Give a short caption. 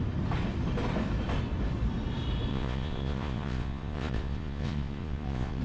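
Passenger train running, heard from an open coach door: a steady low rumble of the wheels on the track, broken by sharp irregular clacks as the wheels cross rail joints and points.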